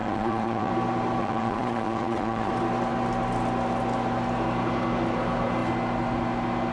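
Milling machine running in back gear, at slow spindle speed, with a one-inch end mill cutting down into an aluminium plate: a steady hum with a few constant tones.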